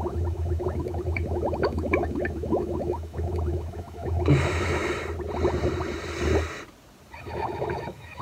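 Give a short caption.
Air blown through a drinking straw into a glass of milk, bubbling and gurgling in rapid small pops.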